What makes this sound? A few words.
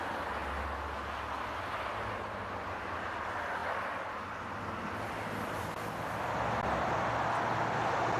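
jet airliner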